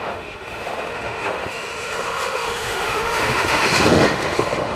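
Jet aircraft's turbine engine during a flyby: a rushing noise with a high whine, growing louder to a peak about four seconds in, then easing slightly.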